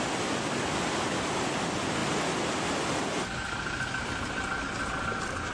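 Muddy floodwater rushing in a swollen river: a steady, dense rushing noise. About three and a half seconds in it cuts to a quieter background with a faint steady high tone.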